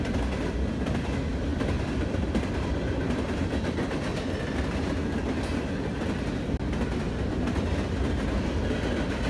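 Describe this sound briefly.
Norfolk Southern freight train of open-top hopper cars rolling past: a steady, loud rumble and clatter of steel wheels on the rails, with no break.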